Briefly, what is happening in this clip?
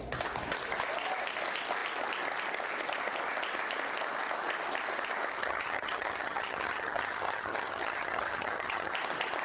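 Audience applauding.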